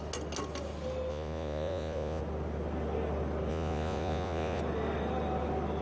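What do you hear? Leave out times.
Stadium pitch-side ambience with no crowd: a steady low hum and faint distant players' voices.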